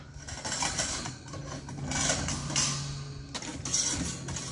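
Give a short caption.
Metal wire shelving parts clattering and clicking as the shelf is assembled.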